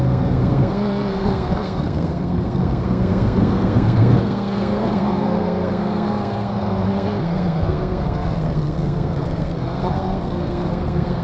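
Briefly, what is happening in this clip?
Blade 350 QX quadcopter's four brushless motors and propellers buzzing in flight, heard through the SJ4000 camera mounted on the craft.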